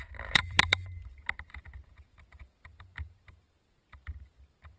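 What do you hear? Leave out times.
Kayak being paddled on open water: paddle strokes and water against the hull.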